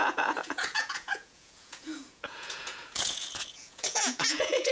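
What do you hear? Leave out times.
A 13-week-old baby laughing in repeated bursts.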